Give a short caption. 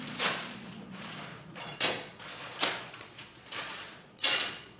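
Plastic-wrapped curtain rails and parts being unpacked and handled on a car's bonnet: a few short rustles and knocks.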